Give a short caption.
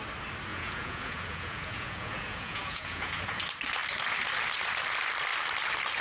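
Audience applauding.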